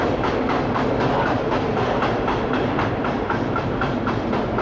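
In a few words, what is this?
freight train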